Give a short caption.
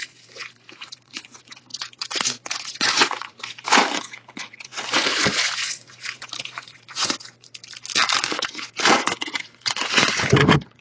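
Foil trading-card pack wrappers crinkling and tearing open in the hands, in many irregular bursts of rustling, with a few louder rips.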